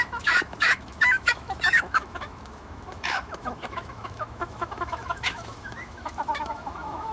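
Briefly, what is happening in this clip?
Hens clucking while eating rice from a stainless steel bowl.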